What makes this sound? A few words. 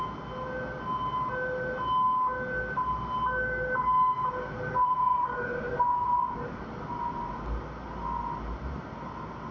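siren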